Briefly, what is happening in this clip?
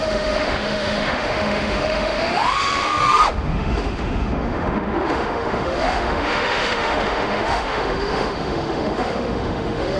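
Brushless motors of a 5-inch FPV racing quadcopter whining. The pitch rises and falls as the throttle changes.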